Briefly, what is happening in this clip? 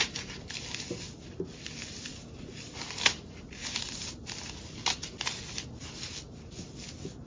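Hands crushing and crumbling dry florist's floral foam blocks.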